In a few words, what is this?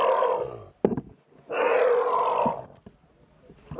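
elephant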